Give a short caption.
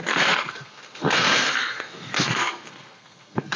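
Undergrowth being cleared with a machete.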